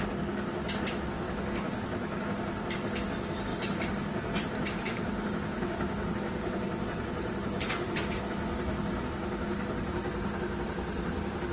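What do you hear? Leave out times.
Metal-working lathe running steadily with a constant machine hum, and a few short clicks and taps scattered through it.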